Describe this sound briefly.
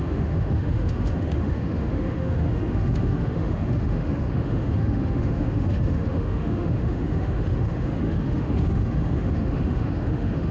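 Steady low rumble of a car driving, engine and road noise, with a few faint clicks.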